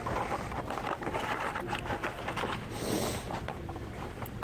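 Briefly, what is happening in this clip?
Handling noise from a phone being moved about quickly.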